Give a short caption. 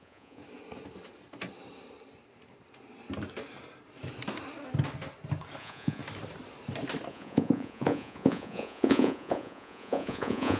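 Irregular knocks and thuds of someone walking through a small boat cabin.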